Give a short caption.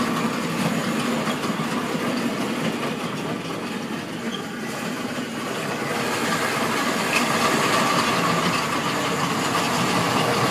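Model railway trains running on the layout: the whirr of small electric locomotive motors and wheels rolling along the track.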